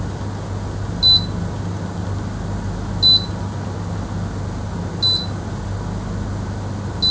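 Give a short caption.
An automatic rotating hair curler at work.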